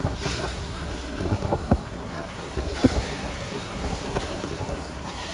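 Wind buffeting the microphone in rumbling gusts, with sudden louder bumps a few times, over the rush of water along the hull of a sailboat under way at sea.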